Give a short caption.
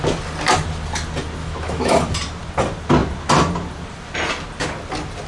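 Irregular clicks and knocks of circuit boards being pulled loose and handled against a monitor's metal chassis.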